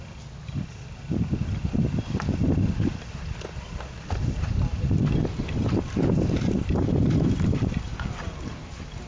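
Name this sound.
horse hooves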